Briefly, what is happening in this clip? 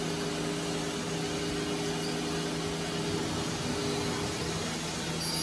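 Four-spindle Holztek R1325-R4 CNC nesting router running and cutting a board: a steady low hum.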